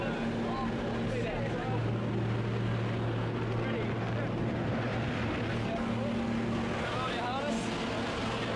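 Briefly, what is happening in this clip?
Aircraft engine droning steadily, heard from inside the cabin.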